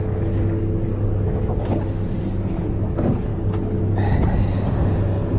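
Boat motor running steadily at low speed, a constant low hum with water and wind noise around it.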